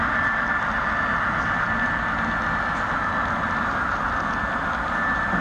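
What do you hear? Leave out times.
HO-scale model freight train rolling past close by, a steady whir of wheels on rails with a high-pitched whine running through it.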